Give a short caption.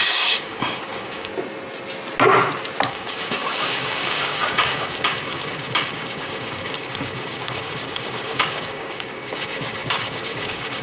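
Paper towel rubbing and wiping over a small cured metal-putty piece on a workbench, with scattered small clicks from the piece against the bench.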